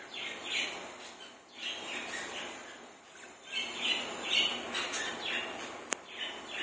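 Budgerigars chattering in short chirps, a burst every second or so, with a single sharp click about six seconds in.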